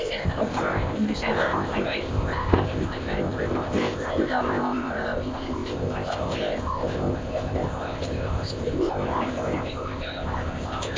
Am Rüttenscheider Markt zum Markt am Samstag. Die Klänge der Stimmen, Plastiktüten, Gespräche zwischen Kunden und Verkäufer. Im Hintergrund Strassenverkehr.
At the saturday market place. The sounds of voices - customers and sellers conversation, plastic bags. In The background street traffic .
Projekt - Stadtklang//: Hörorte - topographic field recordings and social ambiences